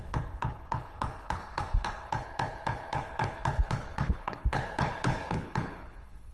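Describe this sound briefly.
Hammer tapping wooden slivers into the stripped screw holes of a door hinge to pack them.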